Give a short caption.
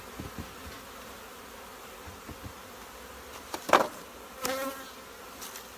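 Honey bees buzzing around open hives, with scattered sharp knocks and clicks of wooden hive boxes being handled.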